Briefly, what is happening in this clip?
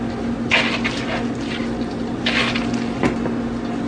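Seasoning powder shaken from a plastic spice shaker over raw chicken pieces in a plastic bowl: a few short hissy rattles.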